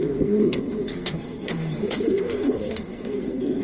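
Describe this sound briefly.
Buchón Valenciano pouter pigeons cooing over and over, each phrase a low, wavering, throaty coo.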